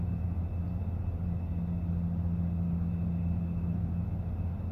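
Steady low hum with a faint high whine above it, unchanging throughout; no distinct action sound.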